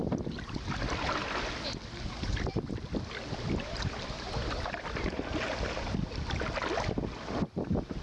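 Wind buffeting the microphone on a moving canoe, over water splashing and gurgling against the hull with irregular small splashes.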